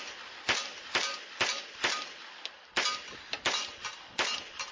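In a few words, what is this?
gunfire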